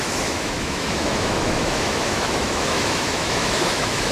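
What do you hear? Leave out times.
Sea surf washing against a rocky shore, with wind on the microphone.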